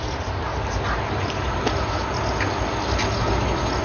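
Outdoor background noise: a steady low rumble with faint distant voices and a few light clicks. A thin, faint, steady high whine comes in about a second in.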